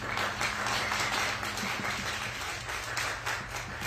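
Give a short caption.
Congregation applauding after a trumpet solo.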